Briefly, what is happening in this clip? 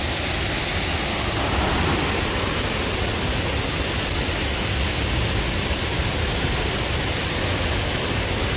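Waterfall: falling water making a steady, unbroken rushing noise.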